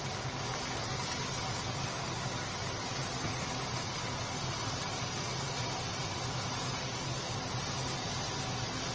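Steak searing in a hot stainless-steel skillet over a gas burner: a steady sizzle over an even low hum.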